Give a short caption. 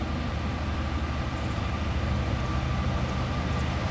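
Locomotive diesel engines of an approaching coal train: a lead EMD SD70 with its two-stroke 16-cylinder 710 engine and a trailing GE Evolution-series unit, running steadily and growing louder as they draw near.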